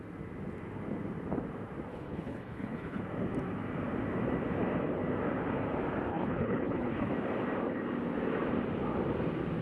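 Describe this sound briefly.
Four Wright Cyclone radial engines of a B-17 Flying Fortress, with the radial engines of C-47 Dakotas in formation, droning as the aircraft fly by. The drone grows steadily louder as the B-17 passes close overhead.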